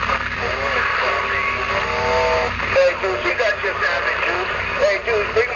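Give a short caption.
Voices of other stations coming through a CB radio's speaker, garbled and unintelligible, over a steady hiss of band noise.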